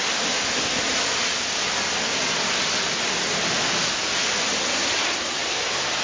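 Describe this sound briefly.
Pressure-washer wand spraying a jet of water and detergent against a semi-trailer's rear doors.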